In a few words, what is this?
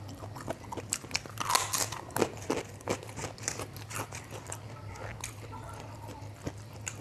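chewing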